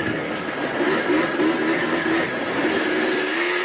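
Yamaha Blaster's 200cc-class two-stroke single-cylinder engine running as the freshly rebuilt ATV is ridden, its note wavering up and down with the throttle.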